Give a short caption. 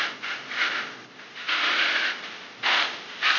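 Putty blades scraping wet wall putty across a plastered ceiling in about nine short strokes, each a brief rasping rub.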